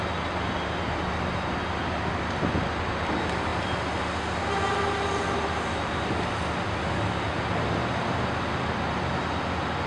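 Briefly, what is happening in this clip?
Steady rumble of road traffic and city noise.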